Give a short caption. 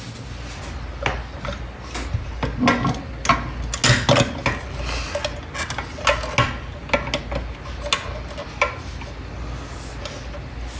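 Small clicks, taps and light knocks from a Tonka toy cement mixer's white plastic drum and chute being fitted by hand onto its red pressed-steel frame and truck body.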